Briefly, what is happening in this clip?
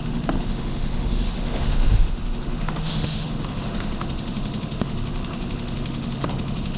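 Skiff's outboard motor running steadily at a low idle, with a few light clicks over it.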